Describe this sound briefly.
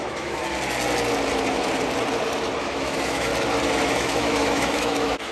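NASCAR stock cars' V8 engines at racing speed, a loud continuous drone as one car after another passes, each engine note falling in pitch as it goes by.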